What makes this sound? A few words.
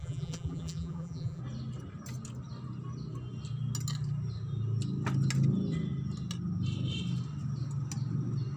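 motor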